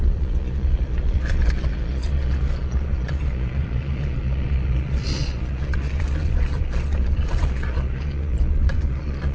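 Steady low rumble of an idling car engine heard inside the cabin, with faint clicks and smacks of someone chewing a chicken wing.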